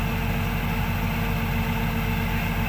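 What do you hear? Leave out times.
Kubota DC105X combine harvester's diesel engine running at a steady speed while its unloading auger pours rice grain into a truck. A few short sharp clicks come late on.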